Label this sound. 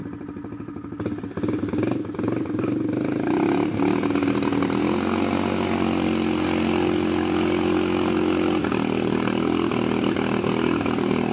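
ATV engine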